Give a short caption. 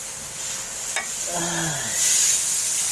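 Steady hiss.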